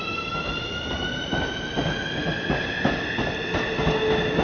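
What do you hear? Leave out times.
Keikyu electric train accelerating.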